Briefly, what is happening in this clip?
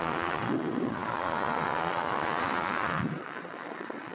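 Boeing 757-200 freighter's jet engines at taxi.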